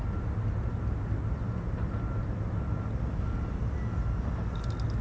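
Wind rumbling on an action camera's microphone, steady throughout, with a faint high tone repeating about twice a second above it.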